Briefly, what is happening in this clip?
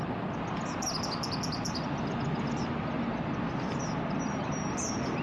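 Steady rumble of road traffic, with small birds chirping high over it in short repeated calls.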